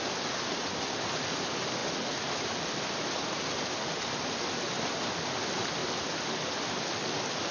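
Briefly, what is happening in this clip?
River water flowing: a steady, even rush with a bright hiss, unchanging throughout.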